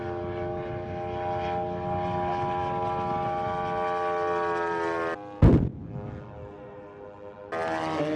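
450 cc engine of a giant-scale radio-controlled P-47 running steadily in flight, its pitch sinking slowly. The engine sound cuts off abruptly a little past five seconds in and a single loud bang follows. The engine sound comes back abruptly near the end, its pitch wavering.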